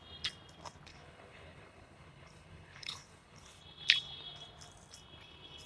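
Close-up eating sounds: chewing on a mouthful of chicken curry and rice eaten by hand, with a few sharp clicks, the loudest about three and a half seconds in.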